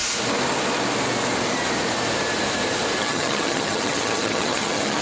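1995 Chevy Tahoe's 5.7-litre (350) small-block V8 running steadily just after starting, a loud even roar with a faint whine that slowly drops in pitch.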